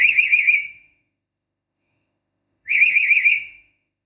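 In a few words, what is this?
lory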